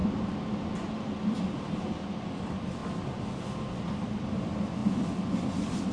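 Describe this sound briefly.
Tram running on its rails: a steady low rumble with a few faint clicks.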